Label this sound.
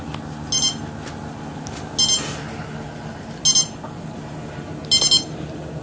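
television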